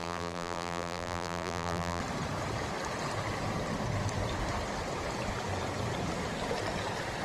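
Shallow creek water flowing steadily over rocks and around the wader's legs.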